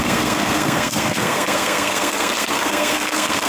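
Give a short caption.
Bicycle rolling on asphalt: steady tyre and wind noise with scattered light clicks and rattles.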